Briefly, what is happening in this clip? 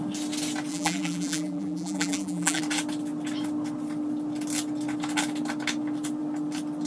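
Paper being folded and creased by hand.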